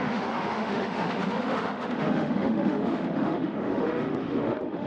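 Two fighter jets flying past overhead, their jet engines making a loud, steady noise.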